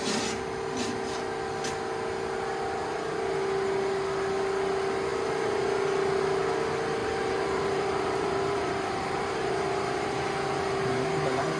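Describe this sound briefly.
Hydraulic power unit of a CNC hydraulic shear running.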